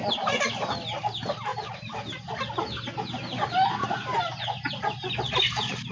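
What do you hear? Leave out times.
A flock of chickens clucking and calling continuously.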